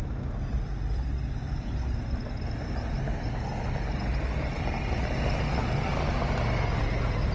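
An engine running steadily, its sound swelling a little from about three and a half seconds in.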